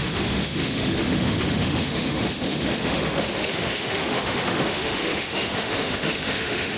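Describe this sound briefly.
Freight train boxcars and tank cars rolling past close by: a steady rumble of steel wheels on rail with rapid, irregular clicking as the wheels cross rail joints.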